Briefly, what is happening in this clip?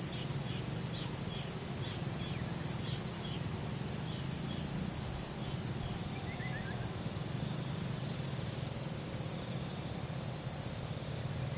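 Insects trilling: one high continuous buzz.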